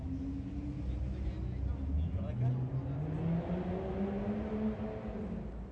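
A car engine running with a low rumble, then rising steadily in pitch for about three seconds as it speeds up, and easing off just before the end.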